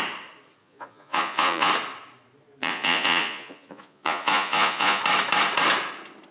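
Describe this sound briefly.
Hammer tapping repeatedly on the sump cover of a 12 hp Briggs & Stratton engine to knock it loose from its locating pins, where it is a little tight. The blows come in quick runs with short pauses between, each strike ringing briefly.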